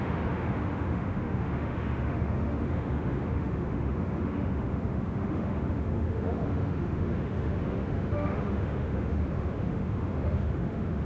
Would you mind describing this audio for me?
City Terrace Night 3
Sound from a city rooftop. Recorded stereo with AB Omni mics.
ambience, field-recording, street, city, urban, rooftop, noise